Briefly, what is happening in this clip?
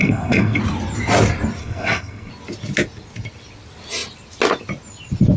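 Metal mini-lathe parts and hand tools such as pliers being handled on a workbench during dismantling: an irregular series of knocks and clinks.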